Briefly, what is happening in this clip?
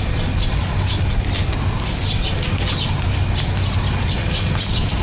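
Puppies' paws scrabbling on loose gravel as they tussle: quiet, irregular crunches and small stone clicks.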